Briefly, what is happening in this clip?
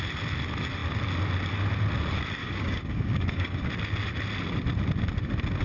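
Wind buffeting a helmet-mounted camera's microphone, a steady rushing noise.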